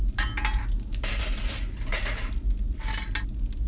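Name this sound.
clinking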